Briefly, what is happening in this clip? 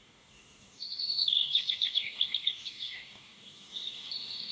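A wild songbird calling in quick runs of sharp, high chirps.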